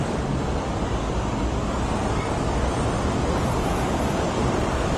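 MTR K-Train electric train approaching along the elevated track: a steady rumble of wheels and motors on the rails, slowly growing louder.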